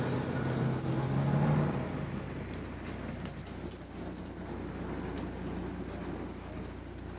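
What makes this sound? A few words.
car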